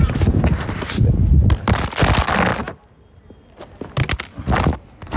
Sound effects > Objects / House appliances
Ipad Drop + curse
5 years ago I worked at a research interview place and dropped an Ipad. I later found out the audio was still recording, so here is the sound of that drop from the Ipad's POV.
broken, shit, swear, drop, ipad, crash, smash, crush